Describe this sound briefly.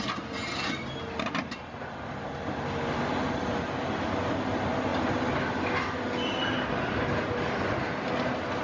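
Caterpillar 374F UHD demolition excavator working: its diesel engine and hydraulics run with a steady drone while its attachment breaks down concrete. Crunching and scattered knocks of rubble falling ride over the top.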